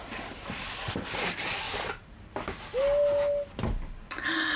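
Rustling and rubbing of an Amazon cardboard mailer being opened, with a few knocks as a hardcover book is slid out. A short held tone sounds about three seconds in, and a lower, shorter one comes near the end.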